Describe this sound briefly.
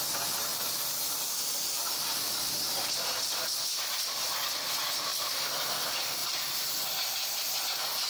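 Compressed-air blow gun on a coiled air hose hissing steadily as it blows dust out of a disassembled robot vacuum cleaner.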